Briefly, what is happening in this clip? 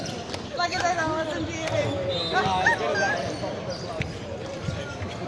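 Players' voices and calls in a large indoor sports hall, with the thuds of a ball bouncing on the wooden court floor between rallies of a volleyball match.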